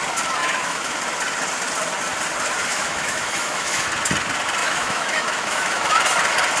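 KAI CC 203 diesel-electric locomotive running past on a curved track, with a sharp wheel click on the rails about halfway through. Voices chatter faintly in the background.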